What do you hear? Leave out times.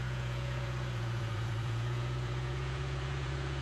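A lifted off-road 4x4 pickup's engine runs steadily while the truck crawls up a steep mud slope. Its note rises and falls slowly with the throttle.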